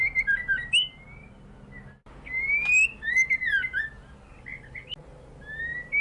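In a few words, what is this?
shama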